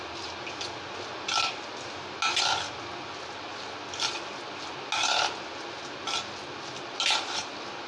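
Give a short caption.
A hand mixes and beats thick semolina batter in a stainless steel bowl, making short, irregular scrapes and squelches against the metal, about a dozen in all. The batter has just had water added and is being worked to a binding consistency for pakoras.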